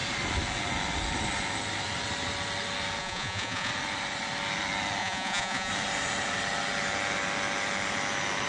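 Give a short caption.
Angle grinder with a dust shroud raking out the mortar joints in a brick wall: a steady high motor whine over a loud grinding hiss.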